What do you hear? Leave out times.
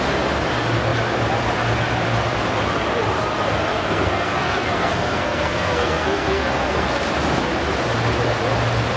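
The steady din of an indoor swimming hall: many swimmers splashing in the lanes, mixed with indistinct chatter from people around the pool.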